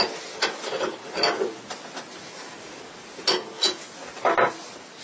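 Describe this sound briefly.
Irregular sharp clicks and light knocks, about a dozen, from small tools and a workpiece being handled on a workbench.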